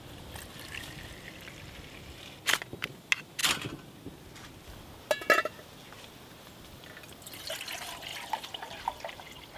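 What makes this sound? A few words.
ferro rod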